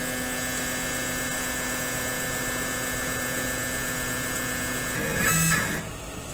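The SHARK RS1000 Pro CNC router table's motorized fence drive gives a faint, steady whine as it slowly moves the fence in during automatic fence calibration. A little before the end the pitch changes and it gets briefly louder as the fence backs away after the touch plate contacts the bit, then it stops.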